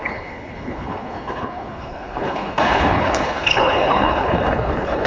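Badminton play: sharp racket hits on the shuttlecock, several of them in the second half, with short squeaks of shoes on the wooden court floor.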